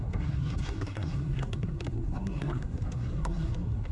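Fishing reel being worked against a hooked salmon pulling drag: scattered short clicks and taps over a steady low hum that swells and fades about once a second.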